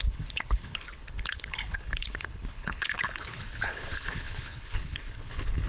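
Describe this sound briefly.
A swimming dog's paddling stirs water that sloshes and splashes right at the microphone, with many short irregular splashes.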